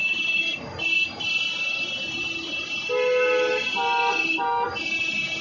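Street noise: a steady high-pitched whine that drops out briefly a few times, with three short horn toots in the second half, the first the longest.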